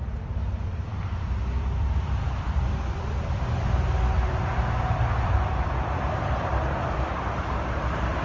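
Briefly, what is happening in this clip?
Steady rush of road traffic, swelling now and then as vehicles pass.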